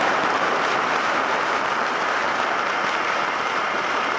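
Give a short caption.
Steady rush of wind and road noise over the microphone of a camera mounted on a Suzuki SV650S motorcycle riding at speed, with faint thin steady whine tones above it.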